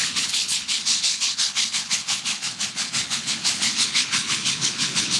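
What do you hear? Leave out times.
Santa Fe 3751, a 4-8-4 Northern steam locomotive, passing at speed.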